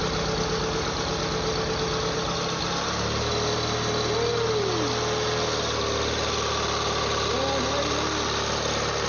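Gravely 817 garden tractor engine running. Its note changes about two and a half seconds in, going from choppy to a steadier, even hum.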